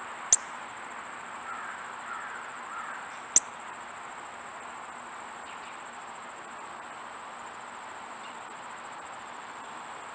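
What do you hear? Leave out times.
Outdoor ambience.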